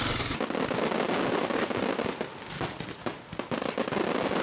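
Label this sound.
motorcycle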